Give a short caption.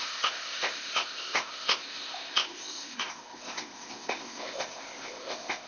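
Handheld angle grinder with an abrasive disc grinding a steel blade cut from a motorcycle brake disc: a steady grinding noise broken by many sharp clicks.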